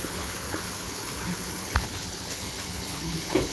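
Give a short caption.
Steady sizzling hiss of diced tomatoes, ground meat and green onions sautéing in a stainless steel skillet.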